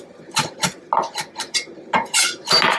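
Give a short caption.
Chef's knife chopping parsley on a wooden cutting board: quick, uneven knocks of the blade striking the wood.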